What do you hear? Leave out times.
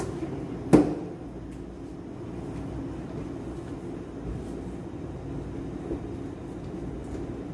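Handling noise from filling and tying latex balloons at a helium tank: scattered clicks and rubbing.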